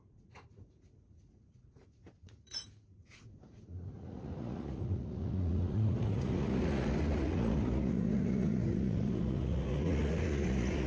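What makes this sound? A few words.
hand tools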